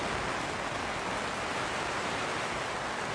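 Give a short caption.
Heavy rain and wind of a tropical cyclone, a loud steady rushing noise.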